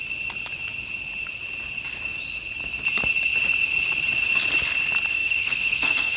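Insects singing in a steady, high-pitched drone, which gets louder about three seconds in. Faint rustles and clicks of leaf litter and a knife trimming mushroom stems come through near the end.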